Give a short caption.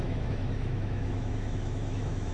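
Tour boat's engine running with a steady low drone and hum while cruising, over a constant rush of water and wind noise.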